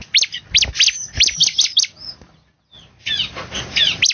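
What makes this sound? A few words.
prinia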